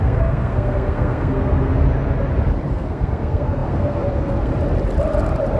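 Steady, rough low rumble of open-air noise high above the city, with faint held tones in the middle range coming and going.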